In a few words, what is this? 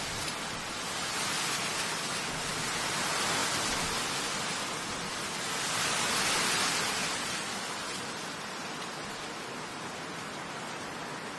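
rain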